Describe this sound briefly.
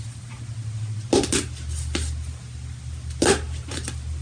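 Plastic marker flipped by hand and clattering down onto a flat book, attempt after attempt.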